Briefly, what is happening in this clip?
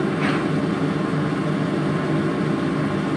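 Metal lathe turning a steel pulley.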